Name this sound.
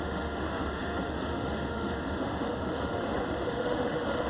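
diesel locomotive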